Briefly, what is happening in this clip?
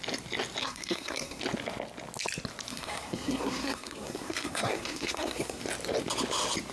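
Close-miked crunching and chewing of fast food, a dense, unbroken run of crisp bites and chews.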